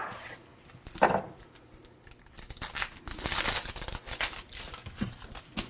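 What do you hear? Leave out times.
Chef's knife cutting an onion on a bamboo cutting board.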